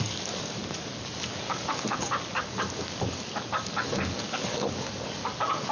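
Chickens clucking in a run of short, quick notes from about one and a half seconds in. Under them is a soft rustle of moss being pushed into the gaps of a log wall.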